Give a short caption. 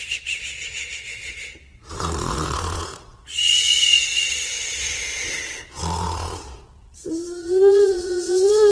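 A solo voice imitating snoring: several rasping breaths in and out.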